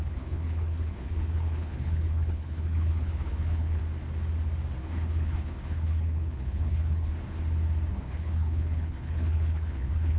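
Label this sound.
boat engine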